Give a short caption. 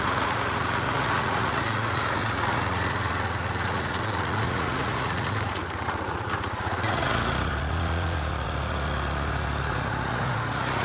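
Yamaha Rhino UTV's single-cylinder engine running while plowing snow, its pitch rising and falling several times as the throttle is worked, with a few brief clunks along the way.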